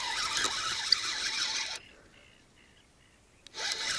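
Spinning reel being cranked to retrieve line against a hooked fish, a ratchety whirring of the reel's gears, in two spells: about two seconds at the start, then again near the end after a short pause.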